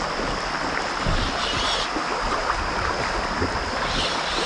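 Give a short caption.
River water flowing steadily past, a soft even rush, with a faint steady high-pitched tone throughout and a couple of small soft knocks.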